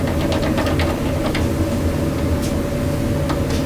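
Scattered light clicks and ticks of wires and connectors being handled in a scooter's wiring, over a steady low background hum.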